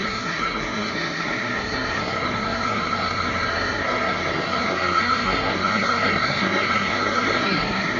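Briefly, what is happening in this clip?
Motorcycle engine running with wind and road noise, picked up by a budget helmet-mounted action camera's built-in microphone.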